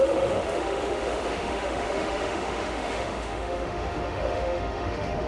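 Steady running noise of a moving Siemens Venture passenger coach heard inside its restroom: a low rumble with rolling noise from the track. A short sharp click comes near the end.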